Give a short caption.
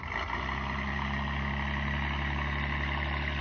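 Motorboat engine running steadily at low speed.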